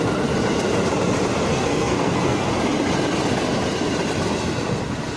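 KRL Commuter Line electric train passing close by: a loud, steady rumble of wheels on rails with faint high steady tones, easing slightly near the end.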